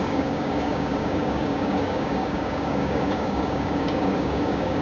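Steady mechanical background hum, with a few faint small clicks as a blade is fitted into a line engraver's handle.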